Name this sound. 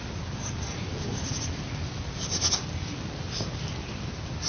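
pencil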